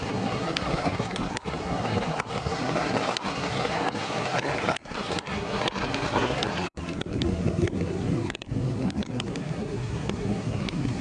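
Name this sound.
hailstorm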